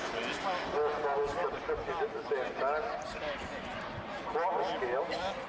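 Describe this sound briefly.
Large-scale radio-controlled model Grumman F9F Panther jet flying past.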